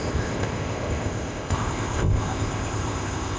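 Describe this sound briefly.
A car driving, with steady road and engine noise.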